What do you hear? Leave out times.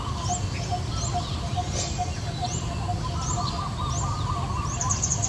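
Woodland birdsong: many small birds chirping and trilling, over a steady, rapidly pulsing low call and a low rumble.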